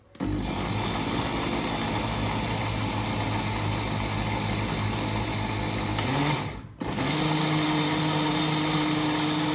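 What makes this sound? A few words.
mixer grinder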